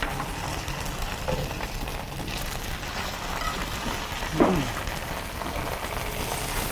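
Slices of polenta sizzling as they sear in a hot frying pan. The sizzle swells a little near the end as more slices go in, with a few light taps of the knife and spatula.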